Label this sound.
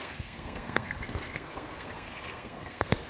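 waves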